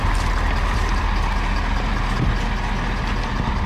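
A pickup truck's engine idling steadily with a low, even hum. There is one short knock about halfway through.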